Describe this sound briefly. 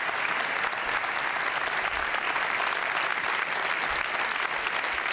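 Large crowd applauding, a long, steady ovation with no let-up.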